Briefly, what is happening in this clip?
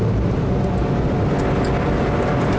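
Heavily modified Toyota GR Yaris at high speed, heard from inside the cabin: its turbocharged three-cylinder engine running under load over loud, steady tyre and road noise.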